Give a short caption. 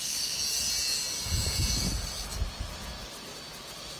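A few low thumps and rumbles from steps and handling on an asphalt-shingle roof.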